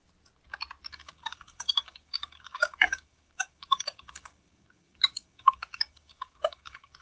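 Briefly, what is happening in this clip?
Computer keyboard typing: quick, irregular keystroke clicks in short runs separated by brief pauses.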